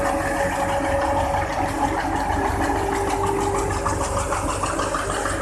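Tractor-powered wheat thresher running steadily under load, its threshing drum and blower turning over the tractor's engine while chaff is blown out of the chute.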